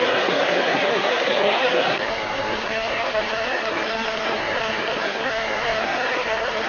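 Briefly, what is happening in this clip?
Water of a small river rushing steadily.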